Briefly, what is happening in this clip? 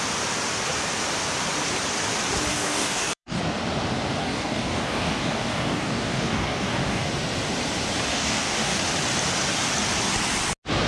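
Waterfall and cascading white water rushing steadily.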